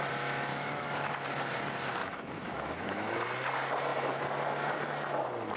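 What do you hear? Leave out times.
Ford Escort van's diesel engine under hard throttle while driving on snow.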